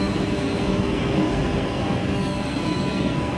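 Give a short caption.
IMAI F586CH edge banding machine running: a steady mechanical hum of its motors with several held tones.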